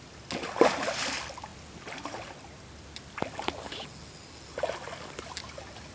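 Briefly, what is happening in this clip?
A large hooked fish thrashing at the water's surface.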